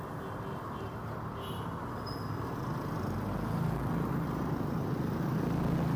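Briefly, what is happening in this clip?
Steady road traffic.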